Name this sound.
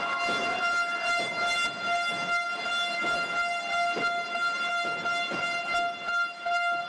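horn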